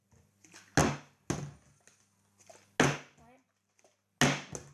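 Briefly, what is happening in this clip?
A partly filled plastic juice bottle being flipped and landing on a table.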